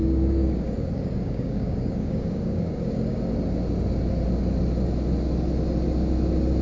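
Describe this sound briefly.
LiAZ-5292.65 city bus engine and road noise heard from inside the passenger cabin while the bus drives.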